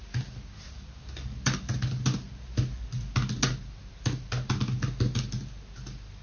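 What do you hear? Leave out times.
Typing on a computer keyboard: irregular soft key clicks, some in quick runs, with pauses between.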